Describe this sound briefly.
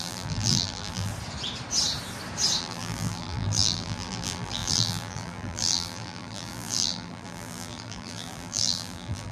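Grass broom sweeping fine sand and dust across a tiled floor.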